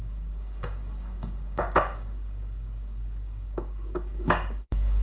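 A few light taps and clinks of a glass sugar jar and a plastic measuring cup being handled while sugar is shaken out, over a low steady hum. The sound cuts out for an instant near the end.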